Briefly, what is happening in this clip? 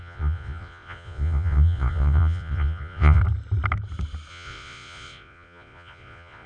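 Underwater sound of scuba regulator breathing and bubbles.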